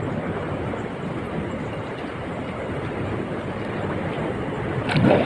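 Steady rushing, sloshing noise of shallow water close to the phone, with a brief louder splash-like burst about five seconds in.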